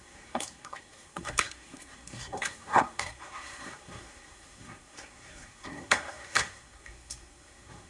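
Wet photographic print being lifted out of a tray of blue toner: scattered drips and small splashes of liquid and the slap of wet paper, several times over a few seconds.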